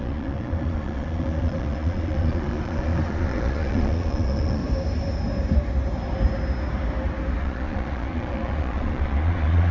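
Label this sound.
tram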